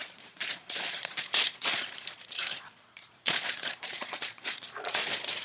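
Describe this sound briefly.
Wrapping crinkling and rustling in irregular crackles as it is carefully pulled open by hand to unwrap a painting.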